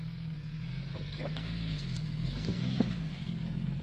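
Off-road Jeep's engine running at low revs while the Jeep crawls over rocks, a steady drone that rises and dips slightly with the throttle. Several short knocks come through it, the sharpest about three seconds in.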